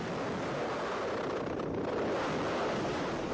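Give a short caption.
Freefall wind rushing over the skydiver's camera microphone after stepping off a hot air balloon: with no forward speed at exit.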